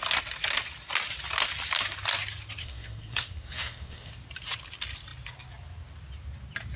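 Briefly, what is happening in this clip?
A machete chopping into plant stems.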